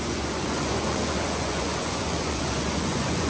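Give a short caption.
Istobal M9+ gantry car wash running its sealant stage: a steady rush of water spray and wash brushes working over the car.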